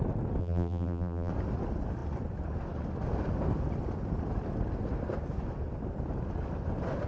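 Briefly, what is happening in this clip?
Wind buffeting the microphone in a steady low rumble, over the wash of sea waves against rocks.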